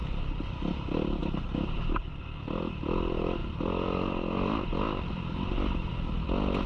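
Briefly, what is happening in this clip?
Yamaha dirt bike engine revving up and down with the throttle as it is ridden hard off-road, with frequent knocks and clatter from the bike over rough ground.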